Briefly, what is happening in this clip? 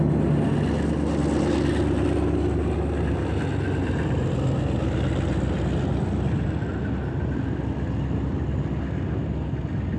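Two TCDD DE 24000-class diesel-electric locomotives hauling a freight train pass close by, their engines running loud.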